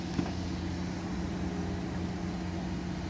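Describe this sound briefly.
Backhoe loader's diesel engine running steadily at low revs while the backhoe arm digs slowly, with a few light clicks and knocks from the bucket working the soil.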